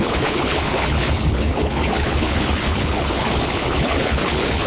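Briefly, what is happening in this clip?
Wind and sea noise on a boat at open sea.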